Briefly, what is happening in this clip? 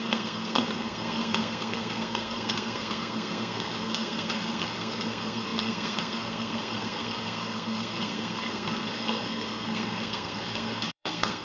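Countertop electric blender running, mixing thin pancake batter.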